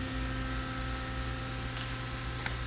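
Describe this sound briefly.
Steady machinery hum from a powered-up Miyano LM-11 CNC lathe, with several steady tones held throughout.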